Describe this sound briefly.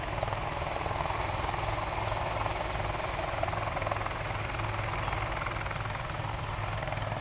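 Boeing 767-300 jet engines running at taxi power.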